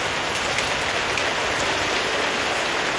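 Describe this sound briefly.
Rain falling steadily onto a flooded street, a continuous patter with many small drop clicks.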